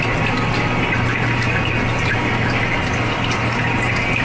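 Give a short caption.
Water dripping and trickling slowly from a gravity water filter's cartridge into its lower tank.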